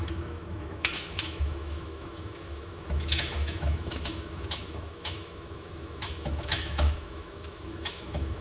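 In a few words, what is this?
car frame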